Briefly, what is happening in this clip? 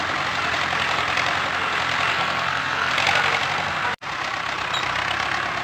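Steady diesel-tractor engine sound, running without let-up, played for a toy tractor pulling a loaded trolley.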